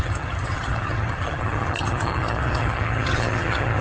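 Small lake waves lapping and splashing against shoreline rocks, with scattered little splashes and a low wind rumble that strengthens about three seconds in.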